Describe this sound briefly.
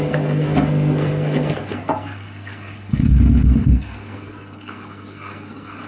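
Front-loading washing machine on its final rinse.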